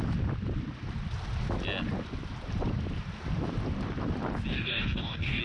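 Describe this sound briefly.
Wind buffeting an outdoor microphone: a heavy, uneven low rumble.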